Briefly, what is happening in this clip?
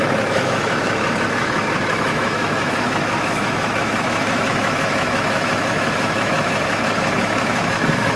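Case IH MXU135 tractor running under load while pulling a New Holland disc mower-conditioner cutting hay: a steady engine and machinery drone.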